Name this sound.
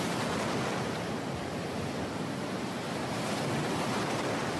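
ocean waves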